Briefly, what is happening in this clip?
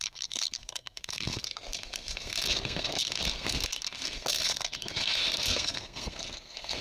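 Leaves, stems and twigs brushing and scraping against a dog-collar-mounted camera as the dog pushes through bushes, a dense run of crackles and rustles.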